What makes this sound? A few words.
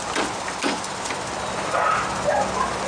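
trash can lid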